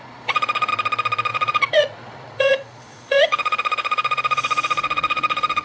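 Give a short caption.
Snap-on ACT 5500 halogen refrigerant leak detector sounding its alarm.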